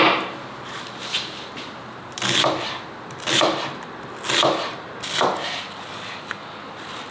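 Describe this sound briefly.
Chef's knife slicing peeled onions on a plastic cutting board.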